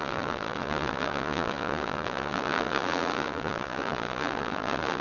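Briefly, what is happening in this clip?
Steady wind rush over the microphone mixed with the running engine and road noise of a Hero motorcycle cruising at speed.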